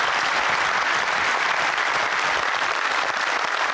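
A large seated audience applauding, a steady, dense wash of clapping.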